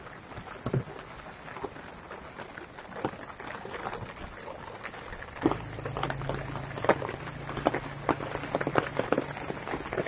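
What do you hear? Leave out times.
Rain falling on leaves and wet ground, with scattered single drops ticking.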